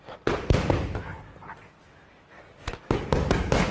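Boxing gloves slapping into leather focus mitts during pad work: two sharp punches about half a second in, then a quick run of several more near the end.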